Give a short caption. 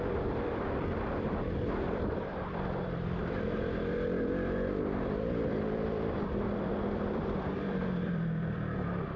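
KTM RC 200 single-cylinder motorcycle engine running under way.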